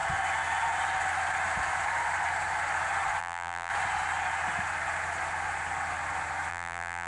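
Steady hiss of background noise with a few faint, low, dull thumps.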